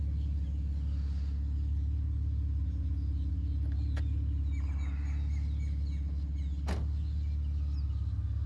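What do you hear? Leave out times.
The 3.4-litre AMG 24-valve straight-six of a 1991 Mercedes-Benz 300TE idling steadily, a low, even rumble.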